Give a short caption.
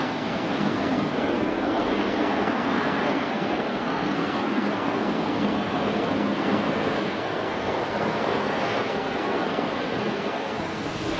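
Boeing 777-300's Rolls-Royce Trent jet engines running as the airliner rolls along the runway.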